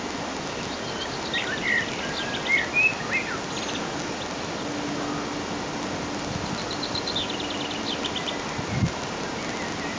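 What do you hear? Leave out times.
Birds chirping in two short spells, over a steady outdoor background hiss.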